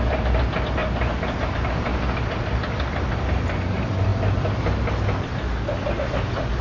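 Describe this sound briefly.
An engine running steadily: a low hum with a fast, even rattling knock over it.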